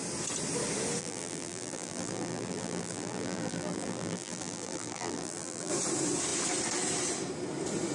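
Steady running noise of garment-finishing machinery, with voices chattering underneath and a few sharp clicks. Two stretches of stronger high hiss come in the second half.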